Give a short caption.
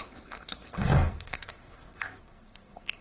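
Close-up chewing of grilled chicken.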